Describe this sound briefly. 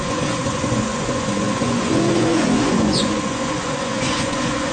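A steady machine or engine hum with a couple of fixed tones runs under the workshop sounds.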